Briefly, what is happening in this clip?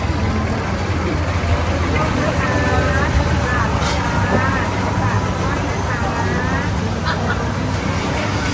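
A steady low engine hum runs under people's voices and chatter.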